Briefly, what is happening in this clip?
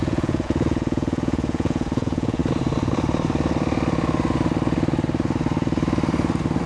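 Suzuki dirt bike's engine running under the rider as it climbs over rocks and along a shallow river.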